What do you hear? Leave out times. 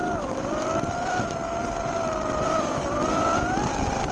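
Scalextric Ford GT slot car's small electric motor whining, heard from on board the car. The pitch rises and falls again and again as the car speeds up and slows, over a steady rumble of the car running in the track slot.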